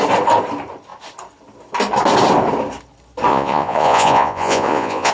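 Empty plastic bottles and plastic bags crackling and clattering as they are picked up and sorted by hand, in uneven bursts with short pauses, the loudest about halfway through.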